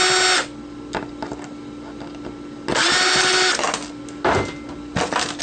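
Cordless drill-driver running in two short bursts of steady motor whine, about three seconds apart, backing out the screws that hold a small circuit board. Sharp clicks and rattles of parts being handled follow near the end.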